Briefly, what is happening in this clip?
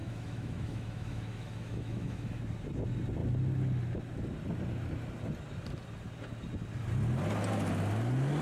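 Four-wheel-drive engine idling steadily.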